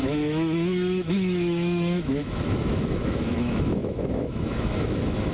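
Dirt bike engine running at high, steady revs under way, with a brief drop and recovery in its note just over half a second in. About two seconds in, the clear engine note gives way to a loud, rough rumble.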